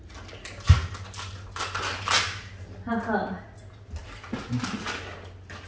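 Short rustles and knocks of a gift box and its contents being handled, the sharpest about two seconds in, between a few brief spoken sounds.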